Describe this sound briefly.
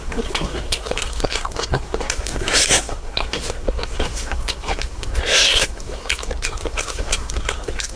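Close-miked biting and chewing of braised pork on the bone.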